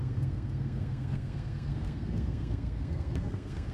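Steady low rumble of street traffic, with a vehicle engine running close by.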